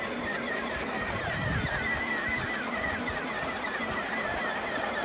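Battery-powered Power Wheels Kawasaki Brute Force ride-on ATV driving over grass: its electric motor and gearbox whine steadily with a high, wavering squeal over the rumble of the plastic wheels.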